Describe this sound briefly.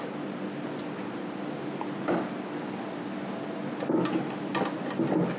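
A large metal spoon clinking and scraping against a stainless steel mixing bowl while scooping out cheesecake batter.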